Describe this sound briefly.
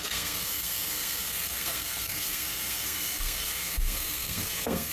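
Kitchen tap running steadily into the sink.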